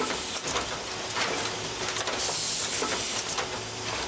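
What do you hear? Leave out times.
Mesys Muller chequebook production machine running.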